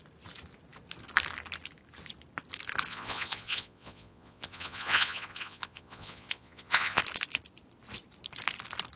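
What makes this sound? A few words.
slime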